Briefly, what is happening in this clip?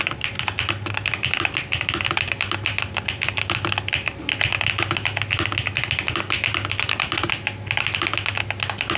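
Keys of an RKS98 prebuilt mechanical keyboard being typed on quickly and continuously, stock and unmodified.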